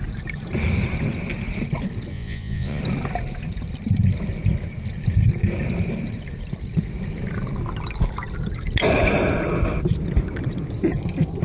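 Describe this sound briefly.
Muffled rush and gurgle of spring water welling up, heard through a camera held underwater, with bubbles streaming past.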